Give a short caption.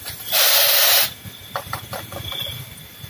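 Night insects trilling.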